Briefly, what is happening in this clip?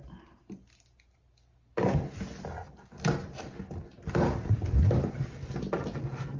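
Cardboard shipping box being opened by hand: packing tape pulled and peeled, and cardboard flaps scraping and rustling.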